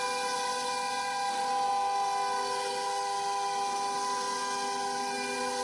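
OMNI 1325 CNC router spindle running at speed while its bit engraves a groove in a wood-based board, a steady multi-toned whine over the hiss of cutting.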